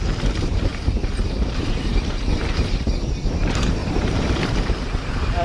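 Wind buffeting the microphone at riding speed during a mountain bike descent, with the clatter of the bike over the wet trail beneath it. Right at the end a rider lets out a short shout that rises and falls.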